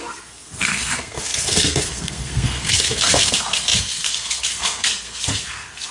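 French bulldog puppies at play, scuffling about, their claws clicking and pattering on a hardwood floor. The bustle starts about half a second in and eases off near the end.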